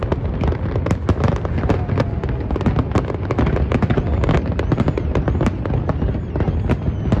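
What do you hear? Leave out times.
A dense barrage of aerial firework shells bursting.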